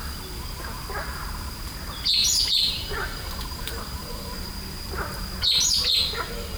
birds sound, frogs chirping, in the woods
Puli Township, 華龍巷164號, 20 April 2016